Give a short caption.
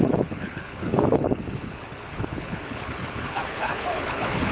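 Indistinct conversation heard from a distance over a steady low rumble of a running vehicle engine.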